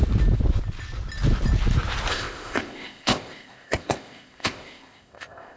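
Footsteps through dry grass with wind on the microphone, then about five sharp shotgun shots in quick succession from about halfway in, fired at a flushed pheasant.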